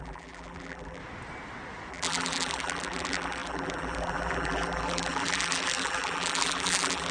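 Steady outdoor street and traffic noise, a broad hiss like tyres on a wet road, which jumps suddenly louder about two seconds in.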